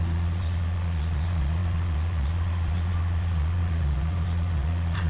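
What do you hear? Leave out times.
Bobcat S175 skid-steer loader's diesel engine idling steadily.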